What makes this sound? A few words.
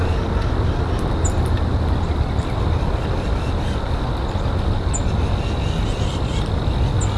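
insects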